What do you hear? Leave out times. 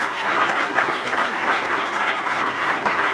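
Audience applauding steadily, slowly dying down.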